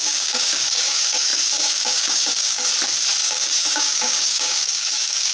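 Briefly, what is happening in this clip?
Dried anchovies sizzling in hot oil in a nonstick pan, stirred with a wooden spatula that scrapes and taps against the pan.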